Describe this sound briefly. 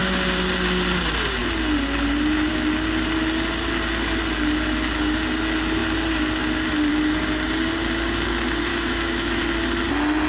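Small electric gearbox motor driving a homemade cardboard front axle through a chopstick driveshaft, a whine that glides up and down in pitch.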